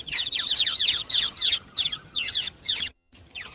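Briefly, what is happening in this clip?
Nestling birds cheeping.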